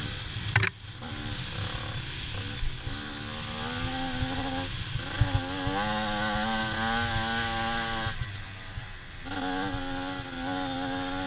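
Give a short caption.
85cc-class motocross bike engine at race pace, its pitch climbing and falling again and again with throttle and gear changes.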